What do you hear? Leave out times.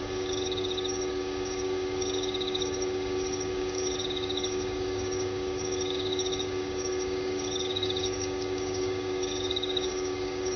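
Night chorus.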